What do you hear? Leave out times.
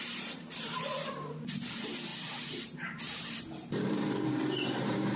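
Paint spray gun hissing in short bursts that stop and start several times, spraying paint through a paper stencil onto a wall.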